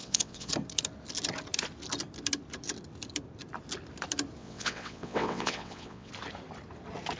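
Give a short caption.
Tie-down strap being tightened around plastic sap buckets in a wooden pallet carryall.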